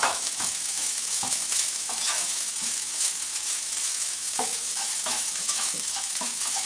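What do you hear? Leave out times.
Egg fried rice sizzling in a frying pan, a steady hiss, while a black slotted spatula stirs and tosses it, scraping and tapping against the pan at irregular moments.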